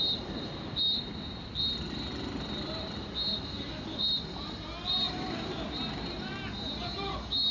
Tecnológico de Monterrey Campus Santa Fe, Santa Fe, Ciudad de México, D.F. - Training
Elite private university. College football training and construction work as background noise.
Ciudad de México, D.F., Mexico, 17 June 2015